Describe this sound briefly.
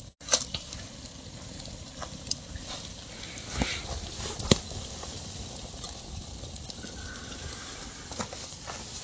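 Wood campfire crackling with scattered sharp pops.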